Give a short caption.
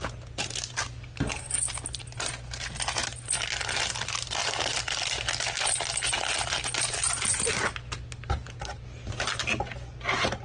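Paper, card and a clear plastic bag being handled while unpacking a cardboard box.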